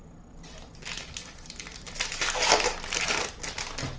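Wrapper of a 2017-18 Upper Deck Artifacts hockey card pack crinkling and tearing as it is ripped open by hand. It starts about half a second in and is loudest near three seconds.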